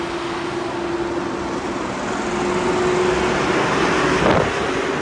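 ŽSSK class 350 electric locomotive rolling slowly past, its steady whine climbing slightly in pitch over wheel-on-rail noise that grows louder. A sharp knock comes about four and a half seconds in.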